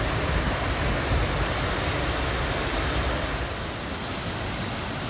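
Steady rush of river water pouring over a small weir, with a low rumble underneath that eases about three and a half seconds in.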